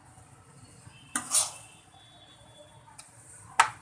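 A metal spoon and a pan gripper clanking against a wok as cooked potatoes and chickpeas are scooped out into a serving dish. There is a scraping clatter about one and a half seconds in, then a few sharp clinks near the end.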